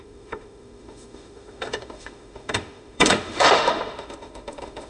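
A screwdriver tip clicks and scrapes against a plastic radiator drain plug as it is pried out. About three and a half seconds in there is a loud scrape and a sharp clack as the plug comes free, and coolant starts running out of the drain.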